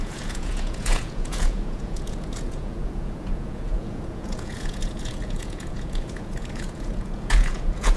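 Crinkling of a foil trading-card pack wrapper and cards being handled, as scattered soft crackles with a few louder ones about one and a half seconds in and about seven and a half seconds in.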